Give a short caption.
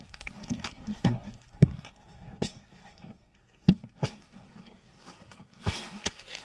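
Dry fibres and bark of a felled palm trunk being torn and pulled apart by hand: irregular crackling and tearing with scattered sharp snaps and knocks.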